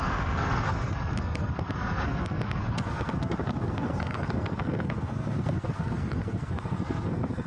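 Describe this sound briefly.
Steady road noise of a car travelling at highway speed, a low tyre and engine rumble with wind rushing at the microphone.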